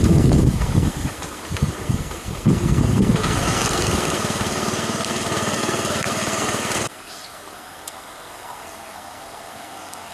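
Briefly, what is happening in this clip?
Road traffic.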